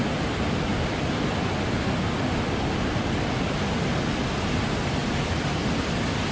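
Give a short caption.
Small waterfall pouring over boulders into a pool: a steady, loud rush of water.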